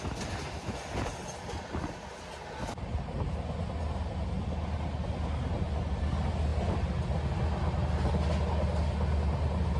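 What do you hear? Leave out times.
Passenger train running along the track, heard inside a coach by an open barred window.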